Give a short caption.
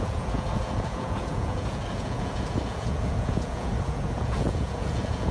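Diesel locomotive running along the track, heard from its open front platform: a steady low rumble of engine and wheels on rail.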